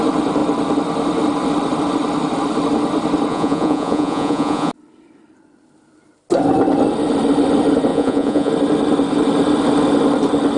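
Small milling machine's spindle motor running steadily while it drills and then taps a small hole in a brass block. It cuts out suddenly about four and a half seconds in and starts up again about a second and a half later.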